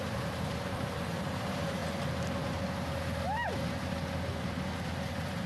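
Kubota DC-105X combine harvester running under load as it cuts rice: a steady diesel machine drone with a faint steady whine above it. A brief rising-and-falling call cuts in about three and a half seconds in.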